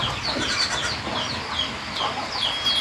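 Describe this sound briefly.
Many chicks peeping rapidly and without a break.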